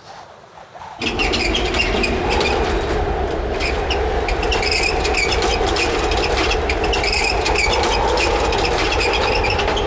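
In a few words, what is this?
chirping ambience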